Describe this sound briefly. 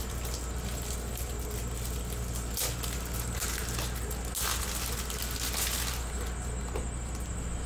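Trading cards and plastic top loaders being handled on a desk.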